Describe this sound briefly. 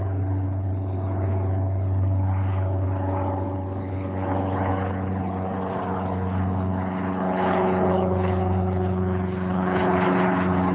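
Cessna 172 Skyhawk single-engine propeller plane flying overhead.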